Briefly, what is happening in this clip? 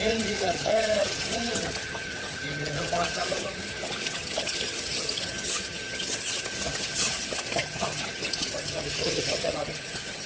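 Men's voices calling out a few times, indistinct, over a steady crackling hiss and a faint steady high whine.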